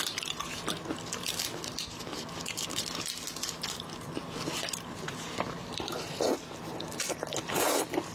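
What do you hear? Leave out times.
Shells of large sauce-soaked prawns cracking and crackling as gloved hands break and peel them: a steady run of sharp small cracks.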